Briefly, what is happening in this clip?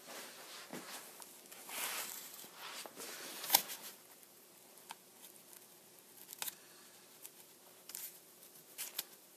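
Pen tip tapping and scratching on paper plans laid over foam board, dotting out traced lines, with irregular small clicks and occasional brief paper rustles.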